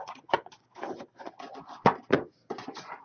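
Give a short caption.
A trading card box and its card tin being handled on a table: an irregular run of short knocks, clicks and scrapes.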